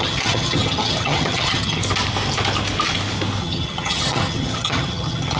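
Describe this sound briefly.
Staffordshire bull terrier puppy licking and chewing peanut butter from a blue rubber treat toy.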